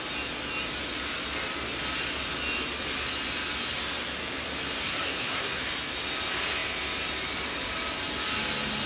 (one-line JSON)
{"title": "langenfeld, steel factory", "date": "2011-07-22 13:43:00", "description": "industry - recording ion a factory for steel production- company Schmees - here: feinschliff der stahlform\nsoundmap nrw/ sound in public spaces - in & outdoor nearfield recordings", "latitude": "51.14", "longitude": "6.97", "altitude": "61", "timezone": "Europe/Berlin"}